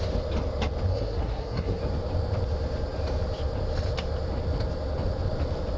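Alstom-Siemens BB 75000 diesel-electric locomotive's MTU V16 diesel engine running steadily, heard from inside the cab, as a deep rumble with a steady hum over it and a few light clicks scattered through.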